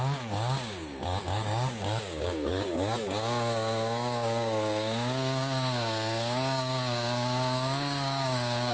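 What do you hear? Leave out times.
Two-stroke chainsaw cutting through the limbs of a fallen tree.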